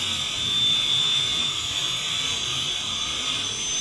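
Steady hiss of gas and vapour jetting from the nozzle of a small liquid rocket engine on a test stand, holding an even level throughout.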